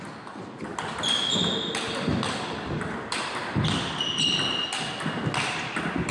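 Table tennis rally: the celluloid ball clicks against rubber paddles and the table in quick alternation, with a few short high squeaks between strokes.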